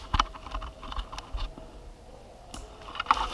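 Irregular clicks and knocks with some rustling, sparse at first and coming thick and fast near the end: handling noise from an action camera being moved and turned around in the hand.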